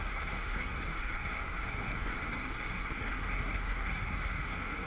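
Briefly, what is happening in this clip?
Steady, even hum of a camera drone's electric motors and spinning propellers in flight, with a single sharp click late on.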